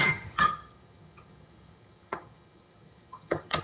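Small glass bowls clinking against the rim of a glass measuring cup as melted butter and vanilla are tipped in. Three quick clinks at the start, a single one about two seconds in, and two more near the end.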